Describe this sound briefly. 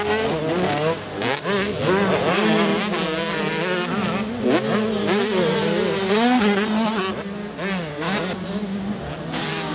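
Several two-stroke motocross bikes racing, their engines revving hard and overlapping, the pitch rising and falling sharply with each throttle change and gear shift, with brief dips in loudness between bursts.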